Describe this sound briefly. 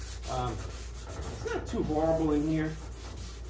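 Hand sanding of high-build primer on a 1956 Chevy Bel Air's steel body panel with a sanding pad.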